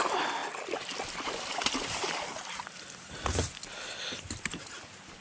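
A hooked bass thrashing and splashing at the surface beside a bass boat, with water sloshing and scattered clicks of rod and line handling. A dull thump about three and a half seconds in is the loudest sound.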